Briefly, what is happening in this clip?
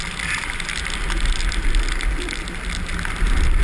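Edges sliding and scraping over packed, groomed snow as the filmer rides downhill, a steady crackling hiss.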